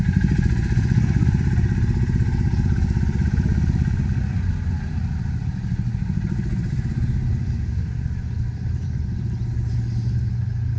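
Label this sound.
utility cart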